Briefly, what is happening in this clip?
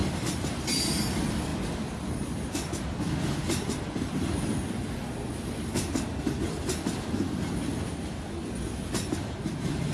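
Autorack freight cars rolling slowly past close by: a steady heavy rumble of steel wheels on rail, with frequent clicks and clanks as the wheels cross rail joints.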